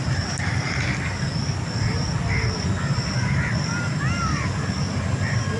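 Birds calling with short chirps scattered throughout, over a steady high-pitched pulsing drone and a constant low rumble.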